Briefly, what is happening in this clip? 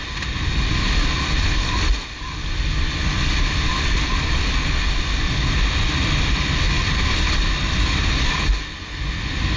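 Honda CRF110 pit bike's small single-cylinder four-stroke engine riding under way.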